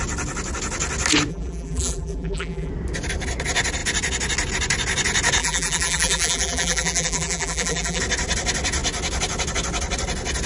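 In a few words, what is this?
pencil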